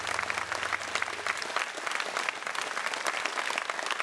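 Audience applauding with dense, steady clapping, with a low held note underneath that stops about one and a half seconds in.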